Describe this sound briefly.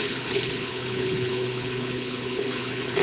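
Steady low hum with a few light clicks and knocks.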